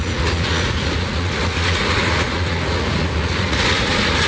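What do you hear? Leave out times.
Freight train of covered grain hopper wagons rolling past: steady, loud noise of steel wheels running on the rails.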